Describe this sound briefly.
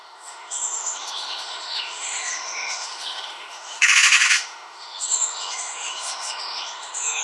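Birds chirping and singing.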